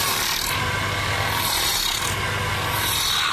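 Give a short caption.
Wood lathe running with a steady hum while a hand-held turning chisel cuts a spinning mahogany blank.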